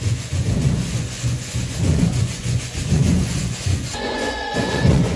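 Festival street-dance drum ensemble playing a steady driving beat of low bass-drum hits, about two to three a second, the low end overloading the phone microphone. A short held high tone sounds over the drums about four seconds in.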